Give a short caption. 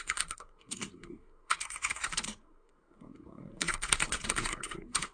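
Typing on a computer keyboard.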